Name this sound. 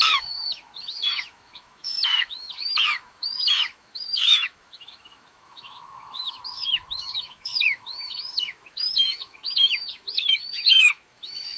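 bird of prey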